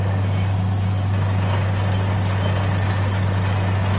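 Borewell drilling rig running steadily: a loud, unbroken low engine drone under a wide hiss.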